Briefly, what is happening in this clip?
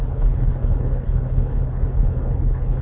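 Car engine idling, heard from inside the cabin as a steady low rumble.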